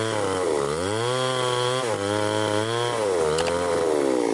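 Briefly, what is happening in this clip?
Stihl two-stroke chainsaw revving up and down over and over.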